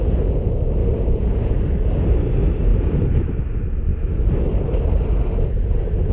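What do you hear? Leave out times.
Wind rushing over the camera microphone in a paraglider's airflow, a steady loud buffeting roar.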